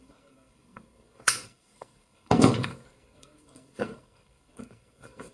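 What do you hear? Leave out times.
A few knocks and clunks as a small mains transformer and the sheet-metal charger case are handled and moved about.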